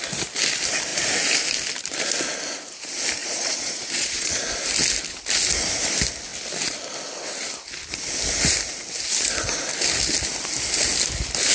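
Footsteps pushing through dry, dead bracken and undergrowth, the brittle stems crackling and rustling in an irregular run of crunches.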